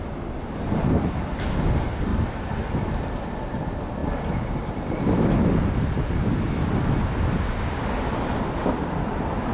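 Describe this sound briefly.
City street traffic noise.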